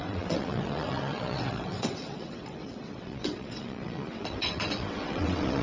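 A metal cleaver chopping into a durian's thick, spiky husk: about six sharp knocks at uneven intervals. Near the end comes a longer rasping sound as the husk is pried apart by hand.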